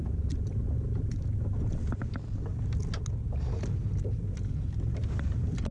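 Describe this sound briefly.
Wind buffeting a GoPro microphone on a small boat at sea: a steady low rumble, with scattered small clicks and knocks from handling the fishing line and gear.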